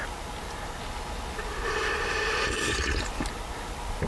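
A faint sip of hot coffee from a metal mug: a soft slurp that swells about halfway through and fades out before the end.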